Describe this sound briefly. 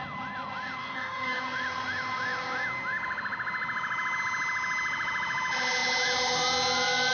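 Fire engine sirens approaching and growing steadily louder.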